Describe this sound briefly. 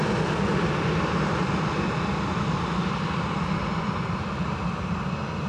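Boeing 737-800's CFM56-7B jet engines running as the airliner taxis past at close range.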